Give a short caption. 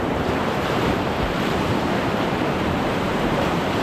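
Steady rush of whitewater river current.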